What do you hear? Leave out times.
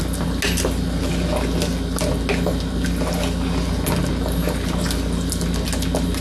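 Lamb stew in tomato sauce being stirred with a wooden stick in a large aluminium pot, the liquid sloshing, with a few light clicks of the stick against the pot. A steady low hum runs underneath.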